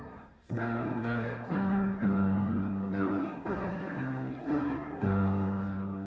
The congregation sings. A potpourri of accidental guests and interested church visitors. Piano is played by a Korean looking church dekan. Recorded with ZoomH4N
Giessen, Germany, 13 June 2014